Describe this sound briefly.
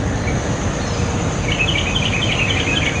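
Early-morning birdsong: several birds chirping and calling.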